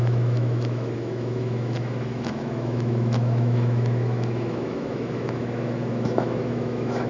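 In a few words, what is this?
machinery hum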